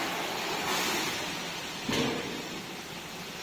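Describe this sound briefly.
Automatic 5-gallon bottle washing-filling-capping machine running with a steady hum.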